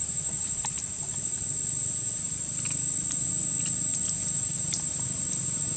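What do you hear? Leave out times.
Steady low drone of a motorbike engine running, with a few faint clicks over it.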